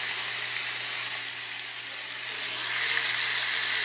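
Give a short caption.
Stuffed squid sizzling on a hot ridged grill pan, just laid on raw.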